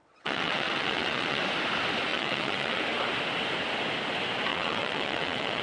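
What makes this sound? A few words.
stream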